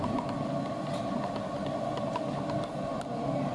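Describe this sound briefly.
Metal spoon clicking against the side of a plastic jug while stirring cocoa paste.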